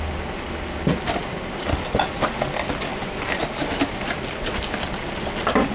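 A pan of spicy noodle soup simmering on a tabletop burner, with a steady bubbling hiss. A plastic seasoning packet is handled over it, giving a few sharp clicks and crinkles, the loudest near the end.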